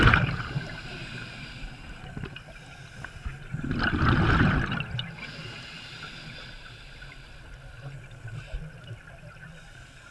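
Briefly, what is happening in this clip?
Scuba regulator exhaust underwater.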